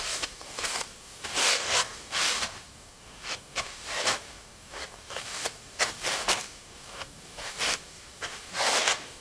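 Trekking shoes shuffling and scuffing on a carpet doormat: irregular brushing scrapes, a dozen or so, some short and some drawn out.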